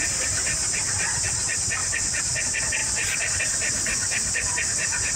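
A puppy panting rapidly in quick, even puffs, over a steady high hiss.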